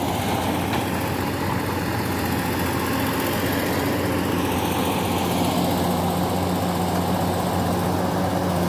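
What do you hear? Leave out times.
Heavy diesel engines running steadily: a Scania V8 truck idling close by while a Komatsu excavator works alongside it.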